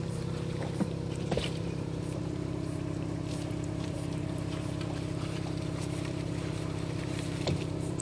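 A boat engine running steadily at a constant pitch. Two brief knocks come through, about one and a half seconds in and near the end.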